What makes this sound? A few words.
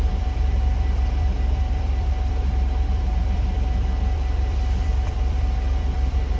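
car engine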